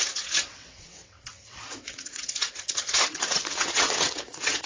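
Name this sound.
booster pack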